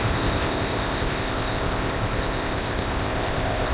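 Steady background hiss with a low hum underneath and no distinct events: the recording's room and microphone noise.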